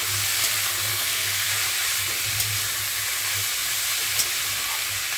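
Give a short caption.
Sliced potatoes and green tomatoes sizzling in mustard oil in a metal kadai while a metal spatula stirs them, scraping and clicking against the pan now and then.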